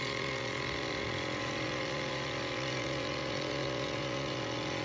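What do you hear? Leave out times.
Small petrol engine on a plastic-drum boat, running steadily under way at an even speed.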